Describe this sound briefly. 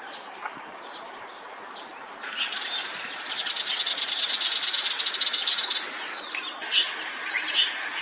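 Male tiger shrike calling: a series of short, sharp notes.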